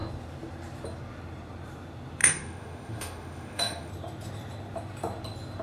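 A few light metallic clinks and taps around a steel pressure-cooker pot. The loudest is a single sharp ringing ping about two and a half seconds in, with a second clear clink about a second later.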